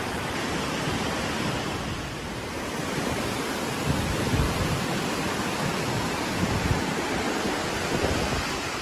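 Steady rush of wind and water, with irregular low gusts of wind buffeting the microphone.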